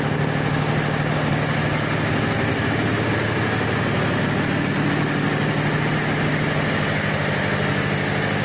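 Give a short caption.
Large Caterpillar V-block diesel engine of a standby generator set running steadily at constant speed, its alternator up to voltage at about 410 volts per phase. The engine note is a loud, even drone that holds the same pitch throughout.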